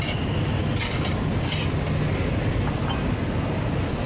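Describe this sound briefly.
Steady low rumble of street background noise.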